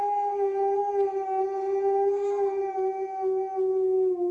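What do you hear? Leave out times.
A husky howling.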